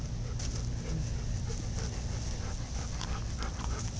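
Golden retrievers panting over a steady low rumble, with a few short clicks here and there.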